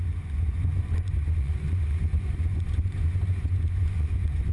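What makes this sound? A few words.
car engine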